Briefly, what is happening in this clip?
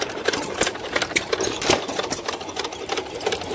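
Small antique stationary gas engines running, a dense, irregular clatter of rapid clicks and knocks.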